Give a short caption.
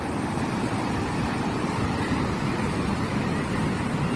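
Ocean surf breaking on a sandy beach, a steady rush of wave noise, with wind rumbling on the microphone.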